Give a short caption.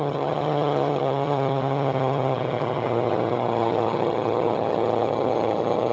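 An engine running continuously, its pitch drifting slowly down and back up several times as the revs change.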